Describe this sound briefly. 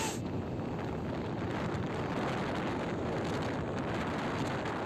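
Heavy wind buffeting a phone's microphone on a moving motorcycle.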